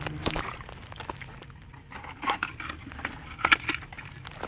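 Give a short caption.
Scattered clicks, taps and scrapes of crab-gathering gear being handled: metal crab tongs and a plastic bucket holding live crabs.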